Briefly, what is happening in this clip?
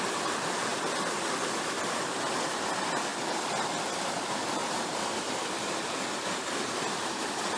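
Water rushing over the rocks of a river cascade, a steady even rush.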